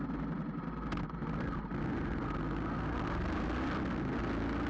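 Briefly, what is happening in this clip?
Yamaha Tracer 700's 689 cc parallel-twin engine running as the motorcycle rides along, heard close to the right footpeg.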